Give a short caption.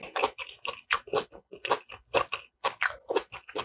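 Close-miked chewing and biting of braised kimchi and rice: a dense run of short wet clicks, smacks and crunches.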